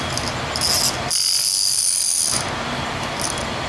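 A baby's toy rattle being shaken: a short burst about a second in, then a longer, steady shake of just over a second, bright and jingly.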